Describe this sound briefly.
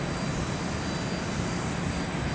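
Steady, even rushing jet engine noise of a twin-engine business jet on approach to land.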